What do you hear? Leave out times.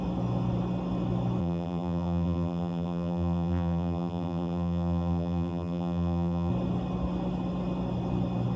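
Whirlpool ice machine's refrigeration compressor running with a steady low hum.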